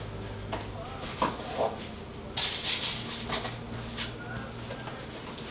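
Handling of a large nylon paintball rolling gear bag: scattered rustling and scraping of the bag and its contents, with a sudden louder scraping burst about two and a half seconds in and a few shorter ones after it.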